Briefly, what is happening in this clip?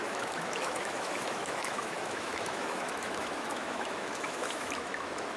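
Steady rush of a fast, shallow river running over rocks. A few sharp knocks cut through it.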